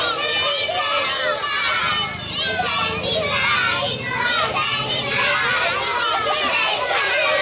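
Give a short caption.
A group of young schoolchildren chattering at once, many high voices overlapping.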